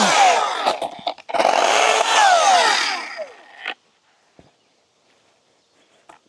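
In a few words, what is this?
chainsaw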